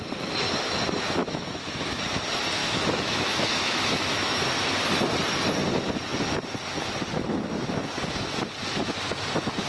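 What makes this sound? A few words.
diesel locomotive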